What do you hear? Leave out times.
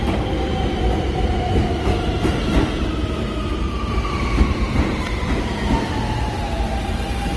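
Siemens-propulsion R160B subway train pulling into the station and braking.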